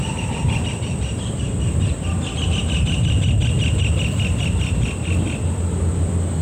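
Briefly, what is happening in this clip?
Insects calling.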